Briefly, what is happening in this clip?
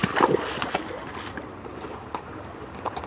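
Horse wading through a shallow creek, its hooves splashing and sloshing the water in two bouts.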